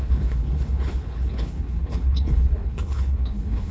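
Chewing and lip-smacking of someone eating a chicken wing, a few sharp wet clicks scattered through, over the steady low rumble of a car engine idling.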